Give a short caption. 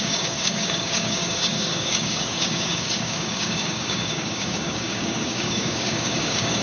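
Jiangsu Ruyu RYS10402B two-colour perfector sheetfed press running, printing thin 28gsm paper: a steady, fast mechanical clatter of the feeder and sheet transport.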